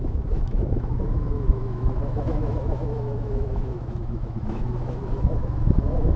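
Yamaha Byson motorcycle's single-cylinder engine running with its pitch wavering a little, under a low rumble of wind on the microphone.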